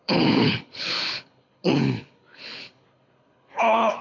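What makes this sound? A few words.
breathing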